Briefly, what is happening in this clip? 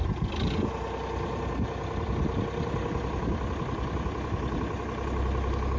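Sonalika 42 DI RX tractor's diesel engine running steadily under load while its hydraulics tip up the loaded trolley.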